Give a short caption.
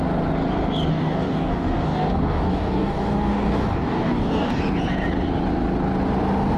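Go-kart engine heard onboard at speed, its note rising and falling as the kart accelerates down straights and lifts for corners.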